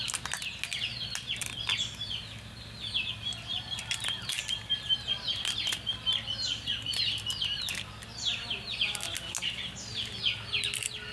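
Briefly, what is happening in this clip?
Birds chirping in quick, repeated short calls throughout.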